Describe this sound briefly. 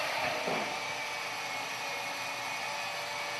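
Handheld electric rotary tool carving into a block of ice, its high motor whine wavering in pitch as the bit bites and eases.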